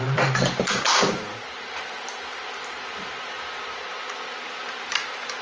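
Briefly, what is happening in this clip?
Small metal camera parts and a camera body being handled on a table: light clicks.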